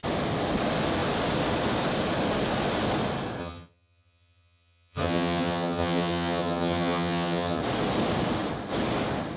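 Hot-air balloon's propane burner firing in blasts: a loud, even roar of about three and a half seconds, a pause of about a second, a second blast of about five seconds, and a third starting at the very end, each cutting on and off sharply.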